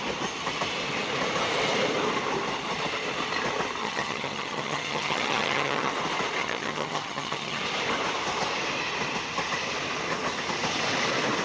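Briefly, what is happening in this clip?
Coaches of a passing parcel train running close by at speed: a steady, loud rush of steel wheels on rail with rapid clattering over the rail joints, which continues throughout.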